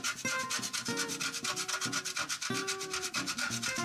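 A block of hard cheese grated on a stainless-steel box grater: quick, even rasping strokes, several a second.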